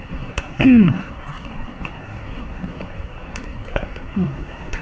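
People eating crispy pata (deep-fried pork knuckle) with their hands: scattered sharp chewing clicks, with a short hum falling in pitch about a second in and another near the end.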